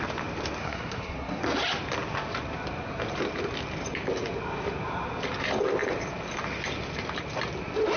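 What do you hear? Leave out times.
Keys jangling and clinking as a handbag is rummaged through.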